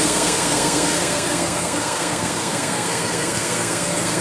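Steady fan-like hum and hiss of machine-shop background noise, with a faint low steady tone and no distinct knocks or events.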